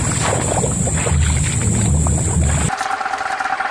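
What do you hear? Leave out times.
Open-air wetland ambience.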